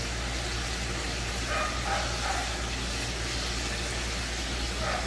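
Steady hiss of chicken pieces deep-frying in a pot of oil. A dog barks faintly a few times about one and a half seconds in and again near the end.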